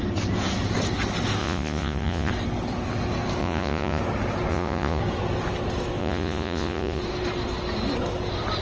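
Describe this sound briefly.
Footsteps on a paved walkway, faint and irregular, over a steady low background rumble.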